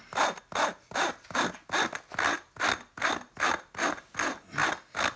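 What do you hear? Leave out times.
Hole saw rasped back and forth by hand over plastic knitting mesh, scuffing up the screen so algae will stick to it.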